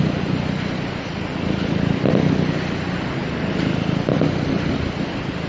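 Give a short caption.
Ginger tabby cat purring steadily while being stroked on the head.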